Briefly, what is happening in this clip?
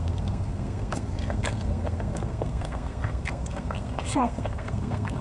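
Close-up chewing of sticky rice and pork-and-vegetable curry, with many small wet mouth clicks and smacks.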